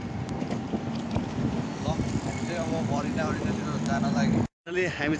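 Steady city street traffic noise with a few light clicks, and people talking in the background from about halfway through. It cuts off abruptly near the end, just before a man starts speaking close up.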